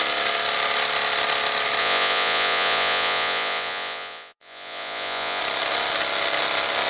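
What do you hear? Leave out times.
Mamod SE2a model stationary steam engine running at speed: a steady, rapid mechanical clatter with a hiss of steam. The sound drops out briefly several times.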